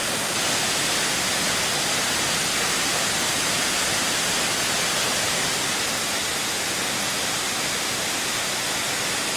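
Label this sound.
waterfall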